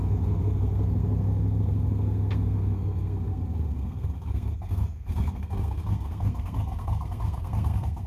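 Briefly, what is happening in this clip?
1990 Chevrolet K1500's small-block V8 running through an aftermarket dual exhaust with shorty headers, an X-pipe and Jones Flowpack mufflers.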